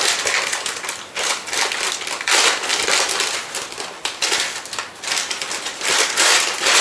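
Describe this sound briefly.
Plastic packaging crinkling and rustling as it is handled and opened.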